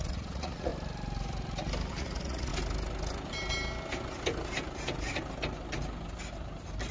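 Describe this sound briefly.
Mahindra 575 DI tractor's diesel engine running steadily as it pulls a tipping trolley.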